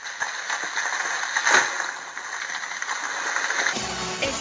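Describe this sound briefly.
Chainsaw running under load as it cuts into a large tree trunk, its pitch wavering.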